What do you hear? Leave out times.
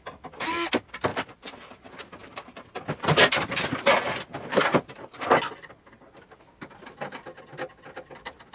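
Clicks, knocks and metallic clatter of a microwave oven being taken apart by hand: wire connectors pulled off and the sheet-metal casing shifted and scraped on the bench while the transformer is worked free.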